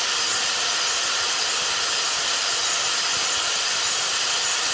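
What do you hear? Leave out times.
Metabo straight grinder running with its stone wheel grinding the inside of a motorcycle cylinder bore as the cylinder turns in a lathe: a steady hiss of grinding with a faint motor whine.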